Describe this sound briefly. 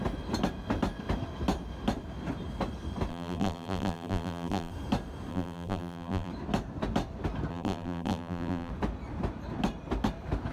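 A train's low rumble.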